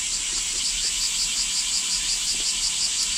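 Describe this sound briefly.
Steady, high-pitched chorus of insects.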